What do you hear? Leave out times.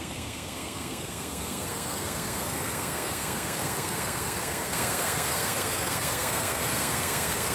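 River water pouring over a weir and churning below it in white-water rapids.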